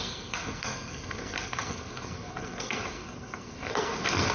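Scattered light taps and soft footfalls on a tiled floor, then a knock about four seconds in followed by rustling as a cardboard box and the packaging inside it are rummaged through by hand.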